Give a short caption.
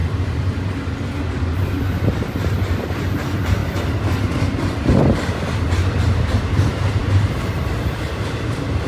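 Double-stack intermodal freight cars rolling past at speed: a steady rumble of steel wheels on the rails.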